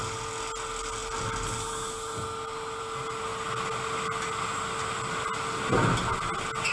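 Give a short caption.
Automated pallet nailing line running: a steady machine hum with scattered knocks and clatters.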